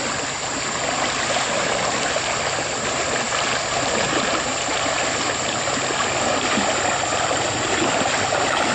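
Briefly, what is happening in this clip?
Water splashing and swishing as a person wades through a shallow stream, over a steady high-pitched insect drone.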